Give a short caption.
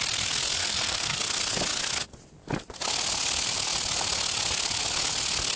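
Kawasaki FH721D cylinder head being lapped face-down by hand on a wet abrasive sheet laid over a flat marble slab: a gritty scraping rub with each back-and-forth stroke, in long spells with short pauses. The warped head face is being ground flat to take off a remaining burn mark.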